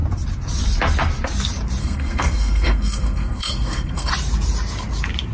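Gloved hands handling and wiping the aluminium cylinder of a 250 cc ATV engine while oiling its bore: rubbing and rustling with scattered sharp clicks and clinks, the loudest near the start and about three and a half seconds in.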